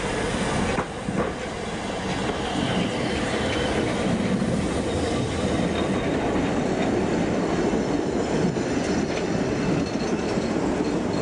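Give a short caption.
Narrow-gauge steam train running, heard from on board a passenger coach: a steady rumble of coach wheels clattering over the rail joints.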